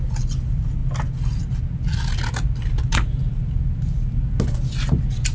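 Scissors cutting through paper in a series of irregular snips, over a steady low hum.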